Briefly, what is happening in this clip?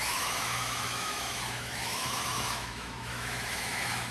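WLtoys 10428-B2 1:10 four-wheel-drive RC rock crawler driving on a polished tile floor: its electric motor and gearbox whine, rising and falling in pitch with the throttle.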